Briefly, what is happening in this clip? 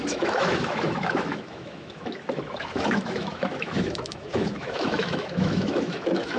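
Small aluminium boat drifting at sea: water slapping against the hull, with irregular knocks and wind on the microphone.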